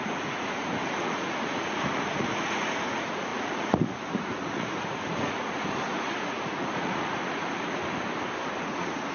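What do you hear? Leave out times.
Steady rushing wind and sea surf, with wind buffeting the microphone.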